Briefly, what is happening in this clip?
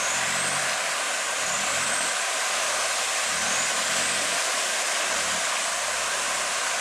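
Land Rover Discovery engine running at low revs as the truck wades through a shallow rocky river, over a steady rush of splashing water.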